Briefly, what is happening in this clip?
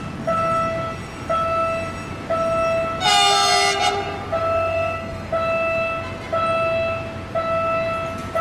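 Diesel locomotive approaching and sounding its horn three short times, about a third, two thirds and nearly all the way in.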